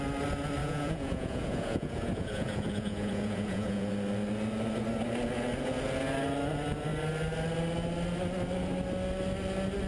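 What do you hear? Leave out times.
Rotax two-stroke racing kart engine at full race pace.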